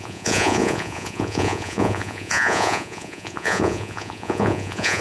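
A spatula stirs and scrapes through thick, bubbling okra gravy in a metal pan, a few strokes about a second apart, mixing in the rock salt just added.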